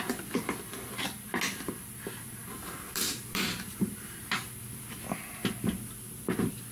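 Irregular knocks and clicks of hand work on a truck's plastic fuel pump module in the fuel tank opening: parts and tools being handled and tapped, with a pair of sharp knocks about three seconds in.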